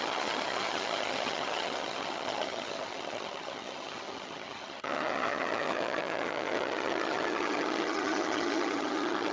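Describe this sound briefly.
Commuter diesel railcar passing close by on the track, with engine noise and wheel clicks over the rail joints.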